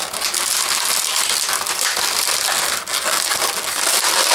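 Latex modelling balloons (260s) rubbing against each other and the hands as they are twisted and adjusted, a continuous crinkly rubbing full of small clicks.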